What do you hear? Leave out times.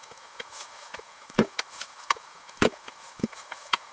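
Long thin wooden rolling pin (oklava) knocking on a wooden tabletop as layered baklava dough is rolled out around it: irregular knocks and light thuds.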